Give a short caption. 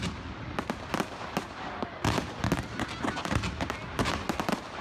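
Fireworks going off.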